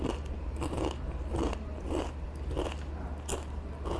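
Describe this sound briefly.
Close-miked bites into crisp ridged Uncle Chips potato chips.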